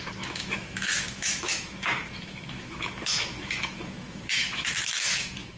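Close-miked wet chewing and smacking of king crab meat, in short irregular bursts that are busiest about four to five seconds in.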